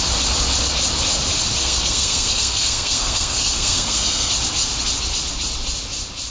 In the woods next to the freeway, Cicada cry, traffic sound, Binaural recordings, Sony PCM D100+ Soundman OKM II